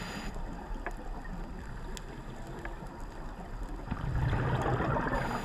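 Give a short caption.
Scuba regulator breathing recorded underwater.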